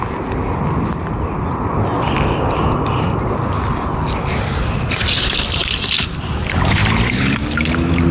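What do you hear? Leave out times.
Water sloshing and a fishing net being handled at the edge of a flooded river, over a steady low rumble, with a pulsing high trill that comes and goes in stretches and a couple of short bursts of rustling and splashing.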